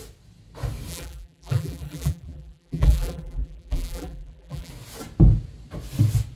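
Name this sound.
broom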